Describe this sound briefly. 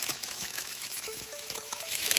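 Dry oak leaf litter crunching and rustling, uneven and irregular.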